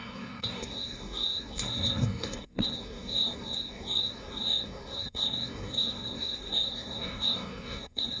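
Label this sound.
cricket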